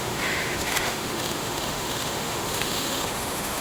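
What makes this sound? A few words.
rustling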